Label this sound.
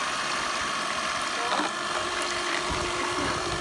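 hand mixer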